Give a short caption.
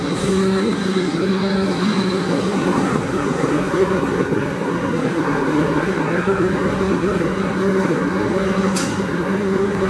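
New York City subway train on the IRT Broadway line pulling into the station and braking to a stop, with a continuous loud rumble of wheels on rail.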